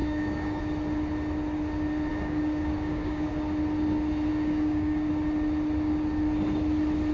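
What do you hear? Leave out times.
Joban Line Rapid commuter train running at steady speed, heard inside the passenger car.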